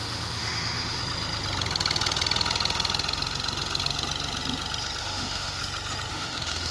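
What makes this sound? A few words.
tractor engine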